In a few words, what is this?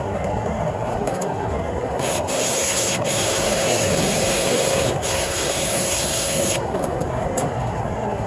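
cordless drill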